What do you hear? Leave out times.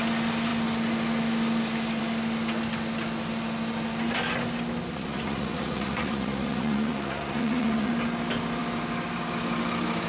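Excavator's diesel engine and hydraulics running steadily, heard from inside the operator's cab as a low hum.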